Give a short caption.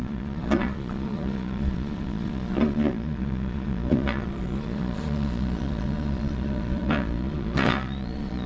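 Yanmar mini excavator's diesel engine running steadily while the bucket is worked through its curl and roll-back.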